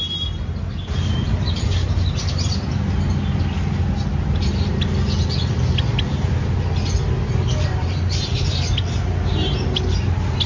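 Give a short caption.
Caged finches, Java sparrows among them, giving scattered short high chirps over a steady low rumble.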